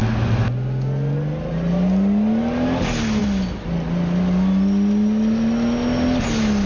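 Toyota Supra MK3's turbocharged 7M-GTE inline-six pulling hard through the gears, heard from inside the cabin. The revs climb, fall at a shift about two and a half seconds in, then climb and fall again at a second shift near the end, with a brief high chirp at each shift.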